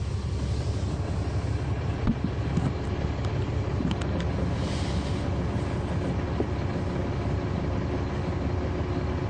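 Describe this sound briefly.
Caterpillar C13 ACERT diesel engine of a NABI 416.15 transit bus running steadily, heard from on board, with the radiator fan running.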